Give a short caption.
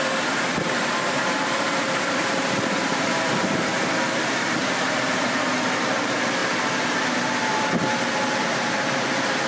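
Ford Escort RS2000's 2.0-litre 16-valve four-cylinder engine, breathing through GSXR motorcycle individual throttle bodies, running loud and held at steady revs on a rolling road dyno, exhaust and rollers together. The pitch stays level throughout.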